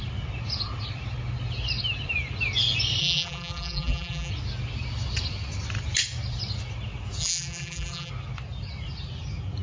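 Two sharp clicks about a second and a half apart, a little past the middle: the blades of two Cold Steel folding knives, a Raja and an SR1 Lite, snapping open and locking. Birds chirp faintly over a low steady hum.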